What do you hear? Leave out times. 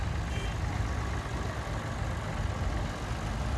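Engines of vintage tractors driving slowly past close by, a steady low rumble.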